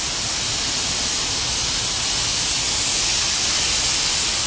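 Water spraying steadily from a watering wand's nozzle onto potted tropical plants: an even hiss that holds at one level.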